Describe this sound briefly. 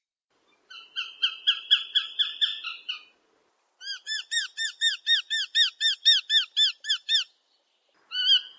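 Eurasian sparrowhawk calling: fast chattering runs of sharp, high notes alternating with single drawn-out calls, separated by short pauses.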